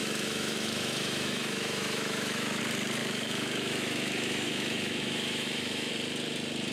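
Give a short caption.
1983 Bolens G11 lawn tractor's 11 hp Briggs & Stratton engine, modified with raised compression and a different cam, running steadily under load while mowing tall grass.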